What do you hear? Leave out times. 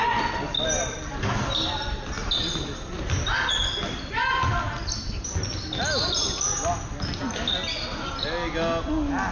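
Basketball being dribbled on a hardwood gym floor, with sneakers squeaking and voices from players and spectators echoing in a large gym.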